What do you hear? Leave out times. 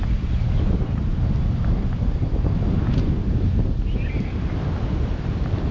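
Wind buffeting the camera's microphone during a walk, a steady low rumble that swells and eases with the gusts.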